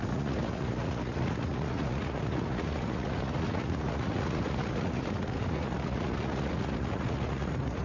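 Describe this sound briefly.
Can-Am ATV engine running as the quad drives along.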